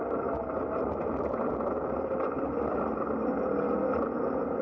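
Side-by-side UTV running steadily at speed, its engine noise mixed with tyre rumble on a dirt trail and wind through the open cab.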